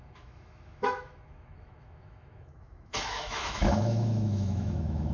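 Dodge Challenger 1320 Scat Pack's 392 (6.4-litre) HEMI V8 remote-started from the key fob: a short horn chirp about a second in, then the starter cranks around three seconds in and the engine catches with a rev near four seconds before settling into a steady idle.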